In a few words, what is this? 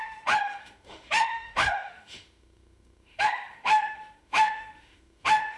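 dog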